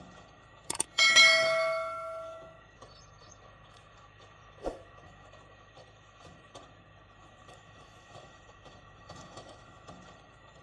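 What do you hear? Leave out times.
A few sharp knocks.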